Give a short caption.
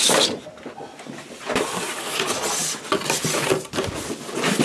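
A large cardboard box being handled: cardboard rubbing and scraping in irregular bursts as the box is moved, set down and its top flap pulled open.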